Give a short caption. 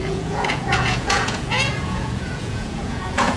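Wooden folding stool being folded shut: its slats and legs clack and knock together.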